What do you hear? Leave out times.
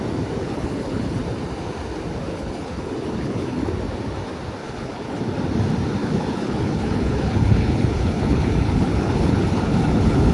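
Ocean surf breaking and washing up the beach, with wind on the microphone.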